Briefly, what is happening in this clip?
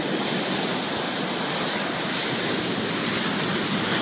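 Ocean surf breaking and washing up the beach, a steady rush that swells a little as larger waves come in.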